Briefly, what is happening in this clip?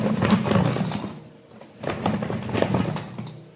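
Cut raw mango pieces tumbling out of a jar into a basket, clattering and rustling in three spells.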